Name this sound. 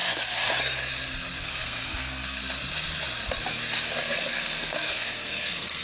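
frying onions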